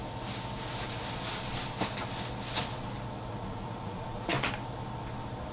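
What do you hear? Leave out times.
Off-camera rummaging and handling of objects.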